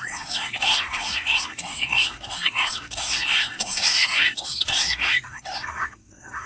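Rock bush quail calling: a rapid, continuous chattering of short high chirps that overlap one another. The chattering breaks off briefly near the end.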